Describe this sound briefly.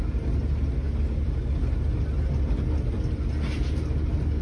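A 1960 Dodge D100 Sweptline pickup driving, heard from inside the cab: the engine drones steadily under way along with road noise.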